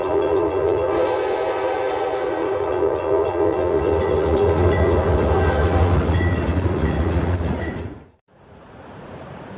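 Diesel locomotive air horn blowing one long multi-note chord as the locomotive comes through a grade crossing, with the crossing bell dinging. The horn stops about six seconds in, leaving the rumble and wheel clatter of the passing locomotive, which cuts off suddenly near the end to a steady hiss.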